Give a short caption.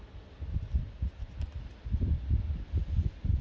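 Wind buffeting the microphone in irregular low rumbling gusts.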